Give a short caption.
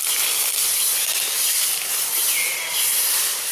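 Outdoor ambience in the trees.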